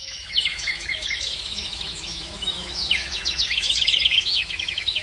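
Several birds singing and chirping together, with quick repeated trills, busier from about three seconds in.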